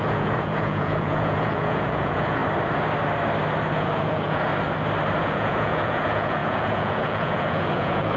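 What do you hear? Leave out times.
Diesel lorry engines idling: a steady low hum with some rumble.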